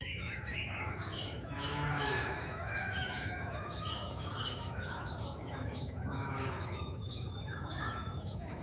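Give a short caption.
Birds chirping and calling, many short chirps throughout, over a steady high hiss.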